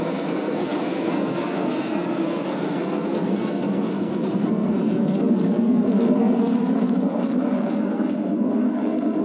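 Jet engine noise from fighter jets flying overhead: a loud, steady rushing roar that swells about halfway through and slowly eases as the jets draw away.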